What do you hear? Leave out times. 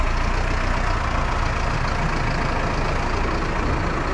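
Valtra N123 tractor's diesel engine running steadily at low speed as the tractor crawls through deep, hard-packed snow.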